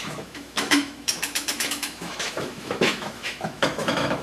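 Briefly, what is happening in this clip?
Ratchet clicking in quick runs, mixed with metal clanks and knocks from heavy hand tools being worked on a hydraulic cylinder.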